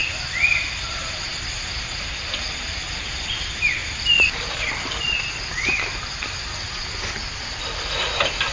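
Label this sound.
insects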